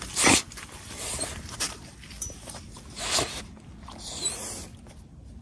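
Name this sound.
dog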